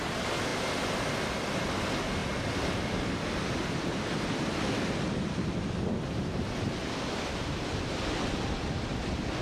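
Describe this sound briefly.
Atlantic Ocean surf breaking and washing up a sandy beach in a steady rush, with wind buffeting the microphone.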